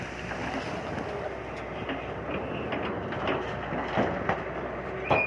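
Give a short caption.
Hyundai crawler excavator's diesel engine running steadily under load, with clatter and thuds of earth and stones spilling from its bucket as it digs and dumps.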